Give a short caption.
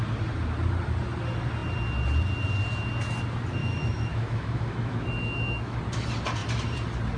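Steady low hum of vehicle engines running, with a faint high-pitched beep sounding on and off.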